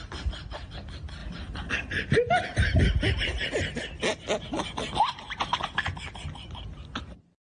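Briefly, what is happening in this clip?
Cordless drill ratcheting with rapid, even clicks.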